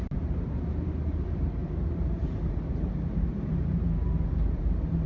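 Inside a moving bus: steady low rumble of the bus's engine and tyres on the road, with a hum that grows stronger in the second half.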